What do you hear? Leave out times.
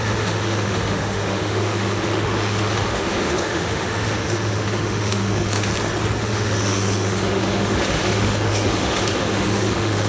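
Tractor engine running steadily under load as a Savannah Global 1720 stump puller's spiked wheel rips stumps and roots out of the soil, with scattered cracks and crunches of breaking roots and earth.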